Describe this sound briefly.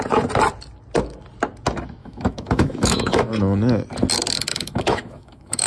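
Hand ratchet with an extension working bolts on the radiator cover: scattered metal clicks and clanks.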